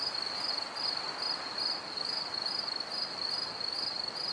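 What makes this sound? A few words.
cricket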